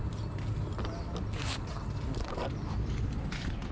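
Steady low outdoor rumble, with several short rustles and knocks from the camera being handled and picked up.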